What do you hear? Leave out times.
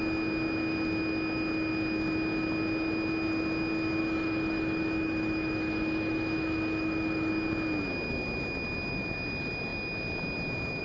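FPV Raptor RC plane's electric motor heard from the onboard camera.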